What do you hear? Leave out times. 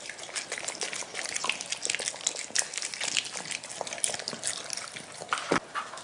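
Puppies eating soaked kibble from a shared bowl: a dense, continuous run of wet smacking, chewing and lapping, with a few brief squeaks.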